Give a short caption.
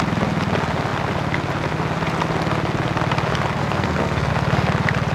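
Steady rain falling on surfaces, an even hiss.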